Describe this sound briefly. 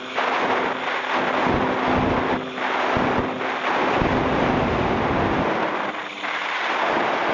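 A small aircraft's engine and propeller drone steadily in flight.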